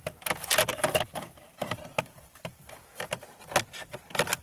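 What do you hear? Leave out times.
Hands handling plastic parts and tools at a car's steering column.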